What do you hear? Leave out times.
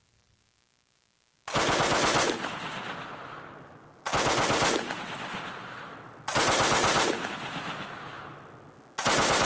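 French Hotchkiss M1914 machine gun in 8mm Lebel firing five short bursts, each dying away in a long echo, the last two close together.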